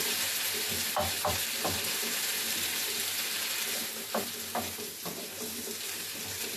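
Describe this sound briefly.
Diced tomatoes and green peppers sizzling in a frying pan, stirred with a wooden spoon that knocks and scrapes against the pan several times.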